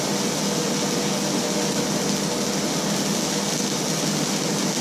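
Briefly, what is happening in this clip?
Oil heating in a black steel pan on the hob, sizzling with scattered crackles over a steady hiss and faint hum.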